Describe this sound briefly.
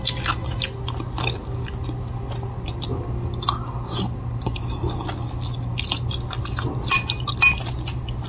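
Close-up chewing and mouth sounds of someone eating gumbo and rice off a metal spoon, with scattered sharp clicks.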